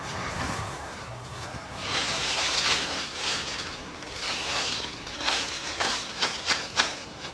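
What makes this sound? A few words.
leaf sweeping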